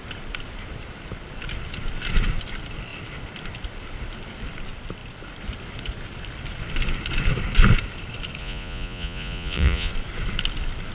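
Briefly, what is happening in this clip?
Mountain bike riding down dirt singletrack: tyres rolling over dirt and leaves, the bike rattling.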